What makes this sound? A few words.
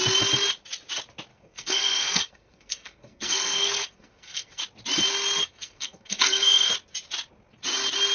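cordless drill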